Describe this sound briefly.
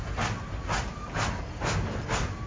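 Steam locomotive chuffing.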